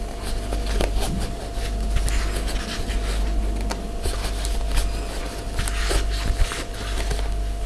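Crochet hook working thick t-shirt yarn: irregular scratchy rustling and small clicks as stitches are pulled through, over a faint steady hum. The sound cuts off abruptly near the end.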